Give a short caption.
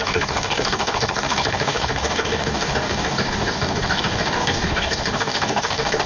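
Miniature model water pump running steadily, its small motor whirring while the outflow pours and splashes onto wet mud.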